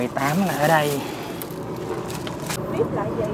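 A voice talking briefly, about half a second to a second in, then a few fainter words near the end, over steady background noise and a few short clicks.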